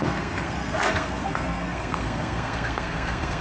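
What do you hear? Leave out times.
Kobelco hydraulic excavator's diesel engine running steadily while it loads sand and stones into a dump truck.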